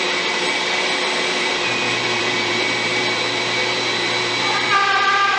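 A bandsaw and its attached dust-collection vacuum switch on and run steadily with a high whine. About four and a half seconds in, the blade starts cutting into a western red cedar paddle blank, adding a pitched cutting sound over the running machines.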